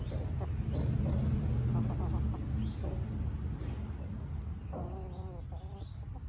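Chickens clucking close by in short, scattered calls, with a quick run of pitched clucks about five seconds in, over a steady low rumble.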